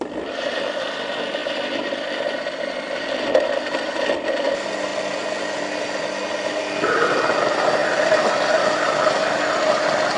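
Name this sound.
blender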